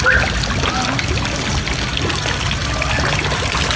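Water from a garden pond fountain trickling and pouring steadily, with two short high chirps right at the start.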